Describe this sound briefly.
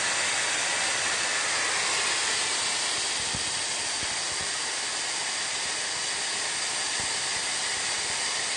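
Steady hiss of a robotic laser welding cell (4 kW Laserline diode laser on a KUKA robot) welding a steel tube.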